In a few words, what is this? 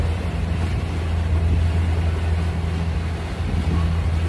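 boat engine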